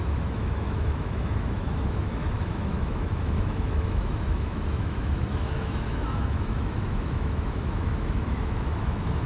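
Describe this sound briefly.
Outdoor ambience.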